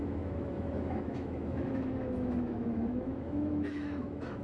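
ADL Enviro 200MMC bus heard from inside the saloon while moving: the engine and driveline give a steady whine that sags a little in pitch and rises again. A couple of short knocks or rattles come about four seconds in.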